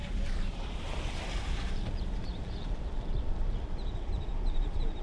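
Wind rushing and buffeting the microphone through an open car window while driving, over a heavy low road rumble.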